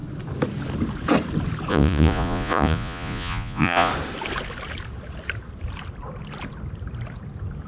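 Sounds of a fishing kayak moving through calm water: water splashing and gear knocking against the hull, several sharp knocks or splashes in the first half, then quieter small ticks and lapping.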